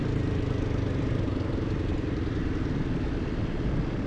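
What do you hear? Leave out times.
ATV (quad bike) engine running under way on a dirt track, heard close from the rider's seat, its pitch rising and falling as the throttle changes.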